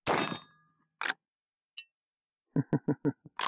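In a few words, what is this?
rifle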